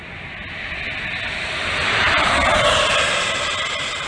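A road vehicle passing by: its tyre and road noise swells steadily to a peak about two and a half seconds in, then begins to fade.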